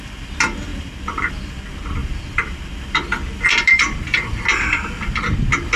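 Irregular metallic clicks and ticks of a hand tool working an air-brake pipe fitting on a truck chassis, over a low background rumble.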